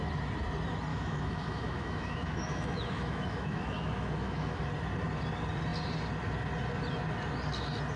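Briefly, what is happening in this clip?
Outdoor forest ambience: a steady low rumble with a few short, rising bird chirps.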